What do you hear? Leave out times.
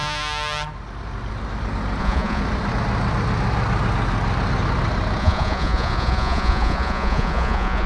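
Tractor engines running steadily.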